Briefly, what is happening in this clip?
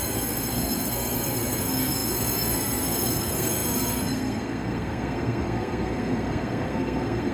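Train noise in an underground railway station.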